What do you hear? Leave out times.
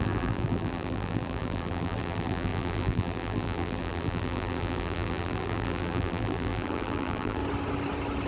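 Concrete mixer truck's diesel engine running steadily at idle.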